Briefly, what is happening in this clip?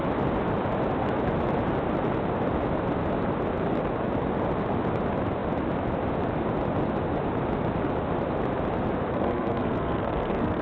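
Steady rush of airflow over the onboard camera of a model glider in flight, an even hiss with no distinct motor tone.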